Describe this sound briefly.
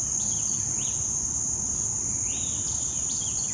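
Steady high-pitched chorus of crickets or katydids.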